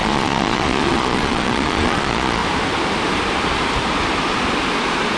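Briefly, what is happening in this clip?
Steady rush of small surf waves washing on the beach, with wind rumbling on the microphone.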